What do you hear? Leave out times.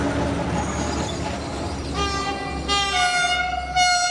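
Trains passing through stations and sounding their horns, in several short clips that cut abruptly from one to the next.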